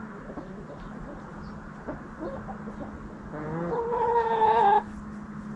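A domestic hen calling: a few short clucks, then one long drawn-out call of about a second and a half that grows louder and stops abruptly.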